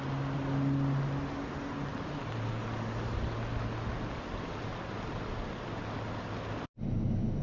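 Steady rushing noise of rain and river rapids, with a low droning hum underneath that drops in pitch about two seconds in. Near the end the sound cuts out for an instant and comes back as a rougher, more muffled noise.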